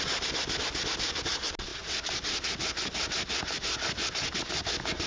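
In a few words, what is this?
cloth rubbing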